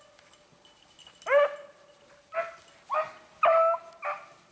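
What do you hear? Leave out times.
Beagles baying on a rabbit's trail, a pack running a rabbit.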